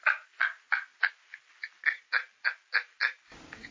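A person laughing over a phone call: a run of short bursts, about three a second, with a brief pause midway.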